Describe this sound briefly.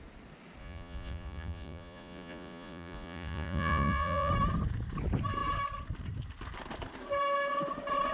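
Mountain bike's wet front disc brake, fitted with resin pads, squealing in a loud steady pitched tone as it is applied.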